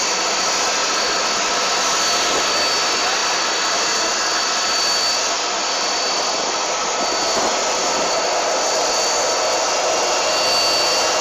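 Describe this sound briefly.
Steady whine of jet aircraft turbines: a loud, even hiss with several high steady tones over it.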